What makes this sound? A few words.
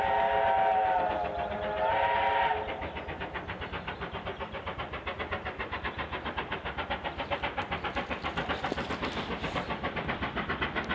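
steam locomotive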